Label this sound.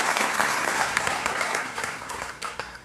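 applause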